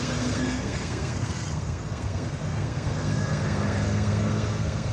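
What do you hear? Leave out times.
Short high-pitched chirping animal calls, a few at a time and now and then, over a steady low rumble.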